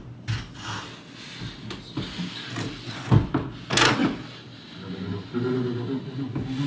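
Knocks and a scraping rush as a tall floor mirror's frame is handled and shifted against the wall; the longest and loudest scrape comes a little past halfway. A voice is heard near the end.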